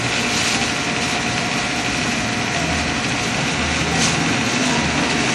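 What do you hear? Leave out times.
Steady engine and road noise of a vehicle, a low rumble under an even rushing noise.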